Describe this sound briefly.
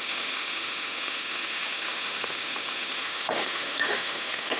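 Snake meat and vegetables sizzling as they are stir-fried in a metal wok with a spatula.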